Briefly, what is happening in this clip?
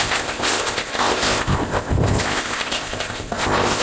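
Stiff gele head-tie fabric being folded and handled, a continuous crinkling and rustling with a couple of brief breaks.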